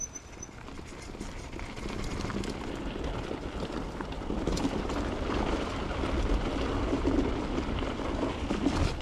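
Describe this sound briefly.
Mountain bike rolling fast down a dirt and gravel trail.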